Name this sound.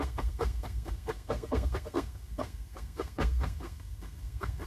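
felting needle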